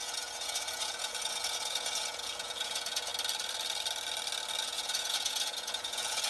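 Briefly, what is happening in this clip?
Electric stand mixer running steadily, its wire whisk beating lime juice in a plastic measuring cup as oil is streamed in to emulsify the dressing.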